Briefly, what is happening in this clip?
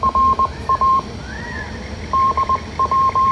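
Amateur radio repeater identifying itself in Morse code.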